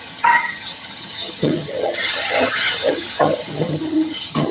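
A steel slotted spoon clinks once against the cooking pan about half a second in, then scrapes and stirs through the spice masala in short strokes. From about two seconds in, a sizzling hiss comes up as water meets the hot oil and spices.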